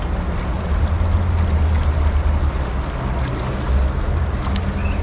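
Steady rushing of river current with a low, even rumble and no distinct events.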